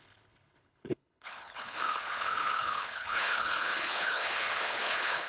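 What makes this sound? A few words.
welder and grinder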